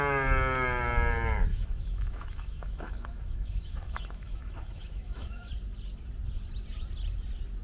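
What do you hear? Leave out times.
A cow mooing.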